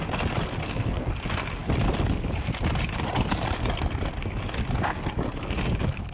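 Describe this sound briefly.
Mountain bike riding fast over a rocky dirt trail: tyres crunching and the bike rattling, with frequent small knocks, under steady wind noise on a chest-mounted action camera's microphone. The camera sits loosely and bounces on its chest mount.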